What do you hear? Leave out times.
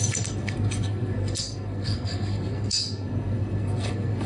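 Metal fidget spinner parts clicking and clinking against each other as they are handled and fitted together.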